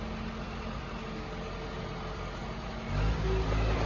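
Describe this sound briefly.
Case 450 skid steer loader's 88 HP Case diesel engine running steadily.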